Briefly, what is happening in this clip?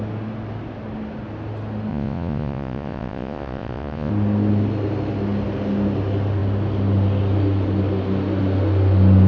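Aircraft engines running.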